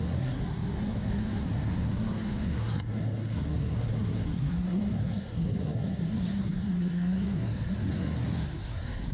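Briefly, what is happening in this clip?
Kawasaki KVF 750 Brute Force quad's V-twin engine working under load, its revs rising and falling as the quad churns through deep muddy water, with mud and water splashing.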